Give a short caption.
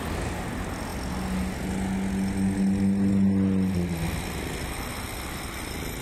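Road traffic noise.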